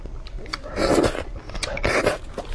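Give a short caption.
Close-miked mouth sounds of eating beef bone marrow: sucking and slurping the soft marrow out of a cut, sauced beef bone section, with chewing in between. It comes in irregular bursts.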